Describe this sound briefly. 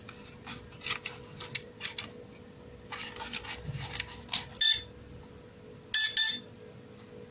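Batteries and plastic being handled as AA cells are fitted into a small plastic drone remote controller: scattered clicks and rustles, with a few sharper clicks further on. A faint steady hum sits underneath.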